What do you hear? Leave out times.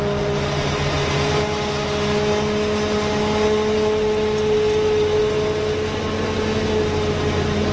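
A John Deere tractor and a Claas Jaguar 870 forage harvester running steadily together while corn silage is chopped and blown into a forage wagon. A loud steady engine hum with a steady whine above it.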